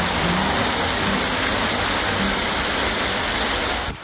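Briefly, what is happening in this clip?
Artificial waterfall splashing down a rock face: a steady, even rush of falling water.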